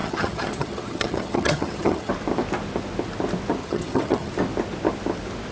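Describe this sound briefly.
Long-haired guinea pig nibbling at hay with its head down in the bedding.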